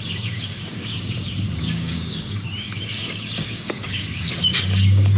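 Songbirds chirping and singing, many short high calls overlapping all through. A low hum comes up near the end.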